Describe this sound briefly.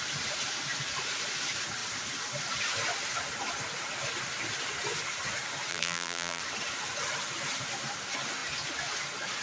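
Water pouring steadily from a PVC pipe through a mesh filter bag into a water-filled concrete sump, a continuous rushing flow.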